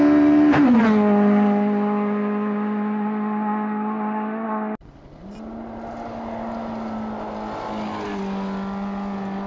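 Rally car engines running hard at steady high revs in two separate clips, joined by a sharp cut about five seconds in; the pitch of the first drops about a second in, then holds.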